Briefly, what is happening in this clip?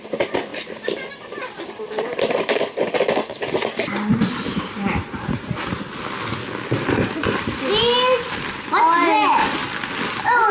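A cardboard shipping box is being opened by hand, its top and flaps handled with scattered rustles and scrapes.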